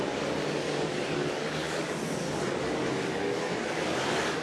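Speedway racing motorcycles' 500 cc single-cylinder engines running hard at high revs as the bikes race round the dirt oval.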